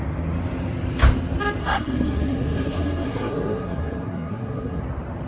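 A van driving past with a steady low rumble. A sharp knock a little under one and a half seconds in, followed at once by two short horn toots.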